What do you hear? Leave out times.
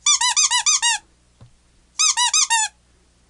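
A dog biting a squeaky pink mustache toy, the squeaker going off in quick runs of high-pitched squeaks.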